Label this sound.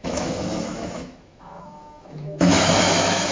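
coffee machine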